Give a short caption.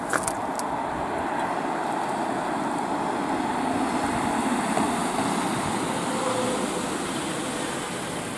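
Road traffic: cars passing on the road.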